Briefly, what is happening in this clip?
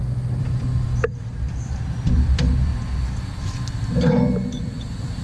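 Tractor engine running at a steady idle, with a few sharp metallic clinks as pins and parts of the three-point hitch are handled while hooking up an implement.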